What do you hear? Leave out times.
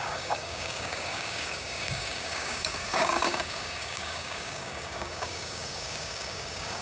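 A pot of meat and greens cooking with a steady hiss while a spatula stirs it, scraping and knocking against the pot.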